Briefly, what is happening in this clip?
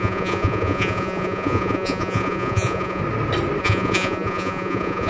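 Steady room noise: a low hum under a constant high whine, with scattered light clicks.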